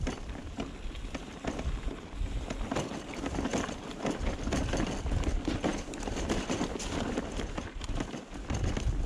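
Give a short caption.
Mountain bike ridden over rocky dirt singletrack, heard from a camera on the rider: tyres crunching on dirt and stones with frequent clicks and rattles from the bike, over a low rumble of wind on the microphone.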